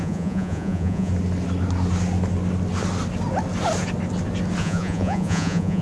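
Puppies play-fighting, letting out several short high squeaks and yelps amid rustling, over a steady low hum.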